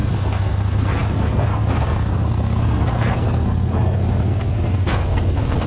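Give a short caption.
Harley-Davidson Roadster's 1202 cc air-cooled V-twin running at a steady highway cruise, a low continuous drone, heard from the rider's seat with wind rushing and buffeting over the microphone.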